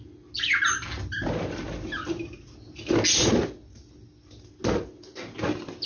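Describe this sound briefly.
Pet budgerigar sounds.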